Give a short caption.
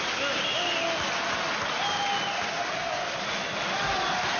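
A live audience applauding and cheering.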